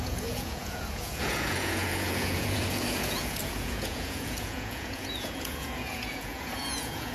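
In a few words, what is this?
background noise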